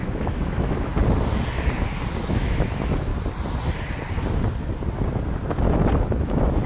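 Wind buffeting the microphone of a camera on a moving bicycle: an uneven low rush, with a brighter hiss that swells and fades in the middle.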